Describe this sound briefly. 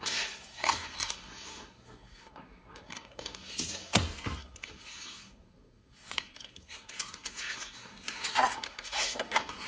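Pages of a large hardcover art book being turned by hand: repeated paper rustling and swishing, one page or bunch of pages at a time.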